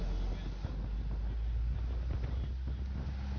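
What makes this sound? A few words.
vehicle wind noise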